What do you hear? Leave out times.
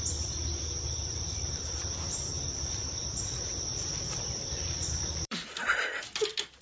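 Steady high-pitched chorus of insects in a weedy field, with a low rumble underneath.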